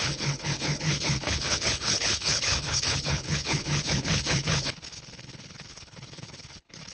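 Soft rubber roller being rolled quickly back and forth through tacky relief ink on an inking plate, blending two colours into a rainbow roll: a rapid, even rubbing of several strokes a second. It stops suddenly about four and a half seconds in.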